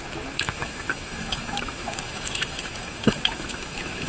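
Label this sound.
exhaled bubbles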